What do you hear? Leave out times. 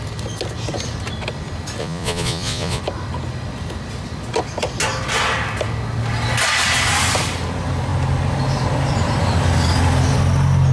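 Small clicks and knocks of a screwdriver working at plastic connectors and fittings in a car's engine bay.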